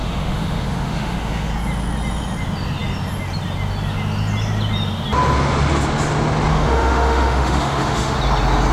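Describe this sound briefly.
MAN TGS 35.510 truck's six-cylinder diesel engine running under load as the truck drives.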